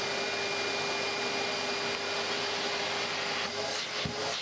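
Numatic George GVE 370 vacuum cleaner's suction motor running steadily on dry suction only, with the pump off: a steady rush with a held tone. Near the end there are a few light knocks as the hose wand is handled.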